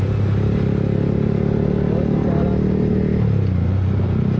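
Yamaha MT-15's single-cylinder engine running through an Akrapovic exhaust with the dB killer removed, heard from the rider's seat while riding. The engine note changes sharply at the start and again about three and a half seconds in as the bike slows.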